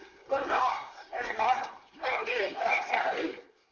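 Crowd of protesters shouting slogans together in rhythmic phrases, about one phrase a second with short breaks between.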